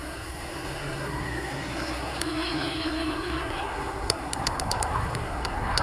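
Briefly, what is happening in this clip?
Propeller and electric motor of a La-5FN model plane flying overhead, a steady drone that drifts slowly in pitch as it circles.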